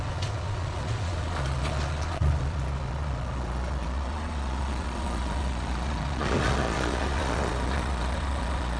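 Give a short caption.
Diesel engines of construction machinery, a mini excavator and a farm tractor, running with a steady low hum. Occasional knocks come through.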